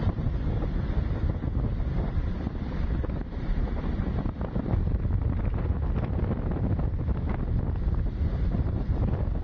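Steady wind buffeting the microphone of a rider on a moving motorcycle.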